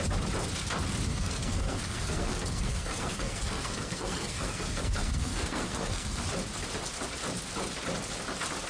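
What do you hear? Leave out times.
Steady rain falling, an even hiss with scattered drop ticks.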